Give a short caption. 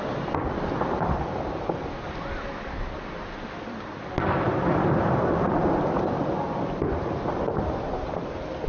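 Aerial fireworks shells bursting.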